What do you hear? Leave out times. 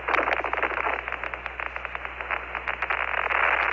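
Radio static on the Apollo 15 air-to-ground voice loop, with no voices.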